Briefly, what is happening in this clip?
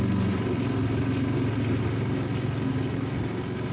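Small petrol lawn mower engine running steadily.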